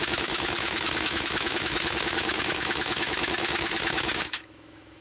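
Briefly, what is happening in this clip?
Cordless impact wrench hammering on a bolt on a logging machine's boom-cylinder pin.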